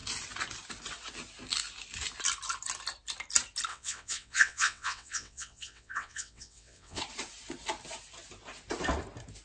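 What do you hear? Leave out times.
Apple tea poured from a paper carton into a glass over ice cubes, the ice crackling and clinking. Later, paper and receipts rustle and a pen scratches on a notebook on a wooden table.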